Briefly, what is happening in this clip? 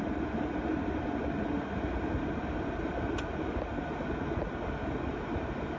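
Beechcraft King Air 200's twin Pratt & Whitney PT6A turboprops and propellers running at low power, heard from inside the cockpit, with a steady low rumble as the aircraft rolls out after landing and turns off the runway.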